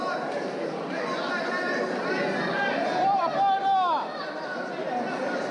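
Many spectators talking and calling out at once in a large echoing hall, with one voice shouting louder, its pitch rising and falling, a little past the middle.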